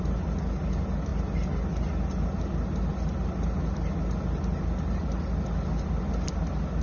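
Mercedes Sprinter van's engine idling steadily with an even low pulse, heard from inside the cab, with faint regular ticking about three times a second.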